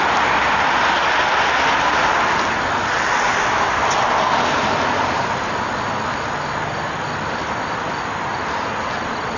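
Street traffic going by, rising and fading a few times, with crickets pulsing faintly and steadily.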